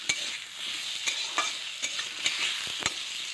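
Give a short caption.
Potato wedges sizzling in hot oil in a metal kadai, with a spatula knocking and scraping against the pan as they are stirred.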